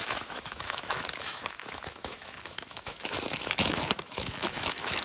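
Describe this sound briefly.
Printed wrapping paper round a small package crinkling and crackling as hands squeeze and crumple it, in a dense run of crackles throughout.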